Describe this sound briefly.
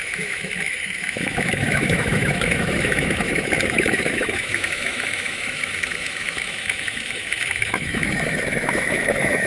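Scuba diver breathing through a regulator underwater.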